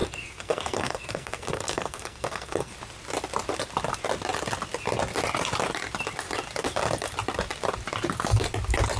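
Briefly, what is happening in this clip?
Pomeranians eating dry food from stainless steel bowls: an irregular run of crunches and small clicks as they chew.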